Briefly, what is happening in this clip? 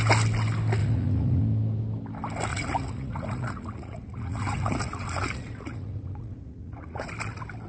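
A Rottweiler wading and pawing in a shallow muddy puddle, water splashing and sloshing around its legs in several bursts, over a low steady hum.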